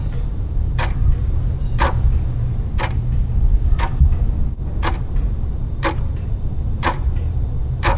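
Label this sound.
clock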